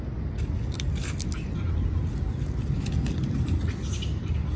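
Light scattered clicks and rustles over a steady low rumble, with small clusters about a second in and again around three to four seconds in.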